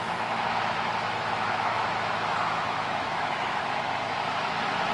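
Yamaha Phazer four-stroke twin engine driving the propeller of a Kolb Firestar 2 ultralight, running at a steady pitch on landing approach, with a broad rushing propeller and air noise over the engine's hum.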